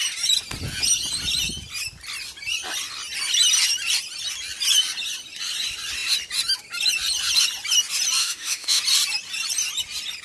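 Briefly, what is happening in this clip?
Sulphur-crested cockatoos screeching almost without a break, harsh and loud.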